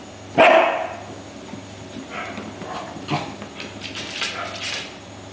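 Pembroke Welsh Corgi puppy barking: one loud, sharp bark about half a second in, followed by a run of softer, shorter barks and yips over the next few seconds.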